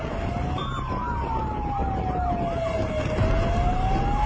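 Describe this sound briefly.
Fire truck siren wailing.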